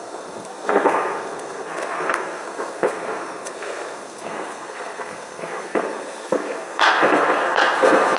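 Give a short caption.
Gunfire during an armed clash.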